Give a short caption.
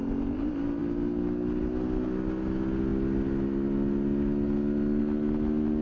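Yamaha R15's single-cylinder engine accelerating.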